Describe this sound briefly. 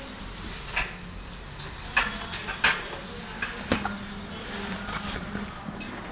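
A chicken clucking.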